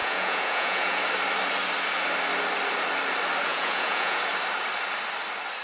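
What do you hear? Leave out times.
Steam locomotives hissing steam steadily.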